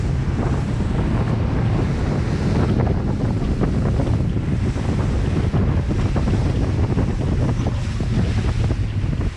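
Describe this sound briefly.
Motorboat running at speed: a steady engine drone under heavy wind buffeting on the microphone and the rush of the hull cutting through choppy water.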